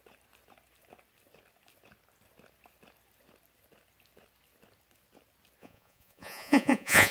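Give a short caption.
A chow chow licking an ice cream cone.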